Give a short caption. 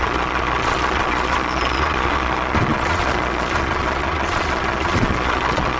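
A miniature DIY tractor's small motor running steadily as the model drives through wet mud under load.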